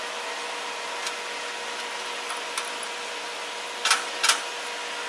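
Steady hiss of a lit Coleman 425 camp stove burner and meat frying in a steel pan on it. About three and a half seconds in, a fork clicks sharply against the pan twice as the meat is prodded.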